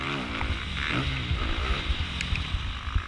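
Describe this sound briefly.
2013 Suzuki RM-Z450 motocross bike's four-stroke single-cylinder engine under hard riding: revving up and dropping back again and again as the throttle opens and closes through the track.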